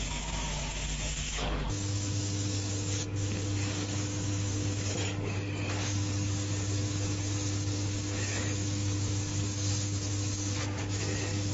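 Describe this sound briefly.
Iwata Custom Micron CM-C airbrush spraying paint: a steady hiss of air and atomised paint, with a few short breaks.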